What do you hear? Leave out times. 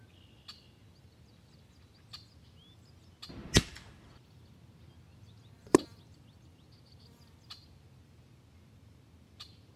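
PCP air rifle shots (EDgun Leshiy 2).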